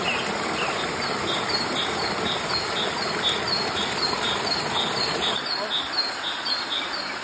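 Stream water rushing and splashing over rocks as a steady hiss, with a high chirp repeating about twice a second above it.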